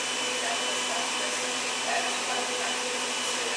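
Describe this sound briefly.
Steady, even hiss of outdoor ambience with a faint steady hum beneath it.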